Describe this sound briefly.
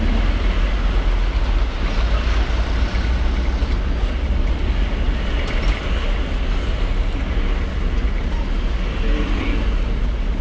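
Road noise from a vehicle riding along a street: a steady low rumble of wind on the microphone.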